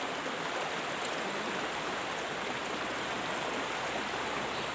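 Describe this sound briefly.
Steady rush of river water flowing.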